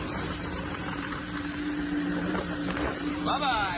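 Motorboat under way at speed: the engine runs with a steady drone over the rush of water and wind on the microphone.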